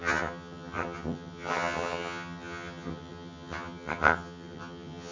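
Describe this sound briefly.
Knocks and clicks of an Enviroguard BT30 replacement window sash being handled and tilted up into the frame's jamb liners.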